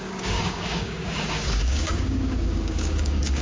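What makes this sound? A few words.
car engine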